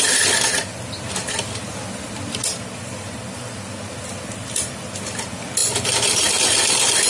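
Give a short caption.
Old domestic sewing machine stitching cloth.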